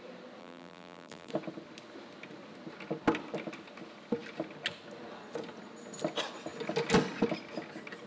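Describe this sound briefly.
Lock pick and tension wrench scraping and clicking inside a padlock, with small metallic rattles of the lock.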